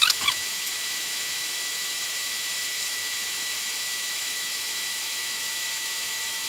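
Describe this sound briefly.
Steady hiss with a few faint, unchanging high tones, the recording's own background noise.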